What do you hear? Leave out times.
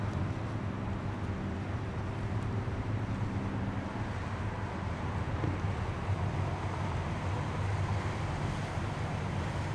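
Steady rumble of motor traffic and engines, with a low engine hum underneath that holds throughout.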